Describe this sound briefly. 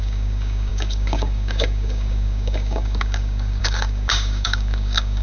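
Clear plastic cup and lid being handled on a desk: a dozen or so scattered sharp clicks and taps.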